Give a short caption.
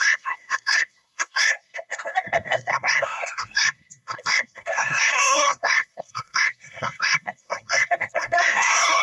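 Guinea fowl calling.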